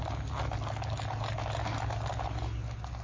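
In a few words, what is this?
footsteps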